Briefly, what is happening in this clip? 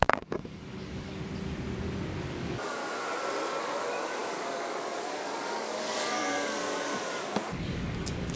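BMW 640i's 3-litre turbocharged six-cylinder engine running and revving, the sound changing abruptly several times.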